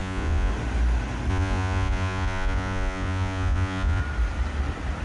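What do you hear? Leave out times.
Road traffic with a loud, uneven low rumble.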